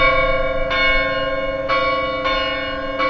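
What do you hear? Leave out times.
Church bells pealing.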